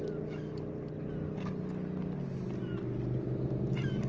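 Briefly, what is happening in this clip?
Jet boat engine droning as it comes down the river, growing steadily louder.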